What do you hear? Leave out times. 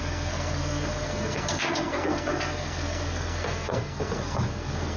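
Side-loading garbage trucks running as their automated arms lift and tip wheelie bins. The engine rises and falls in pitch as it revs to drive the arm, with sharp knocks several times as bins hit the truck.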